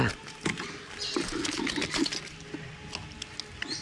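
Handling sounds at a small plastic bucket with a lid: a loud thump right at the start, then scattered light clicks and knocks.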